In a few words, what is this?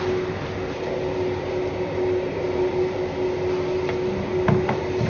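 metal rack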